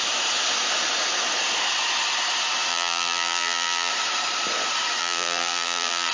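Handheld gas blowtorch burning with a loud, steady hiss.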